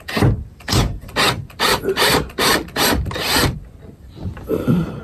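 Cordless drill-driver backing out screws from a treadmill console, run in about eight short pulses between roughly half a second and three and a half seconds in.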